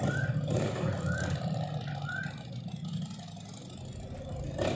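Harley-Davidson Sport Glide's Milwaukee-Eight V-twin, on stock cams and breathing through a 2-into-2 slash-cut exhaust, running as the bike rides off, its sound fading with distance from about three seconds in. A short louder burst comes near the end.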